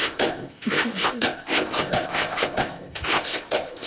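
Sharp plastic clicks and snaps of Nerf blasters and foam darts being handled, several a second and unevenly spaced, with a brief voice between about one and two and a half seconds in.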